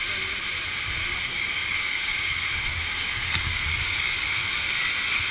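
Steady rushing of a waterfall crashing onto rocks, with a low rumble underneath.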